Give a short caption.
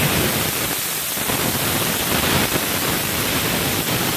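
CO2 laser cutter's motion motors driving the laser head over MDF, a fast rhythmic pulsing whine.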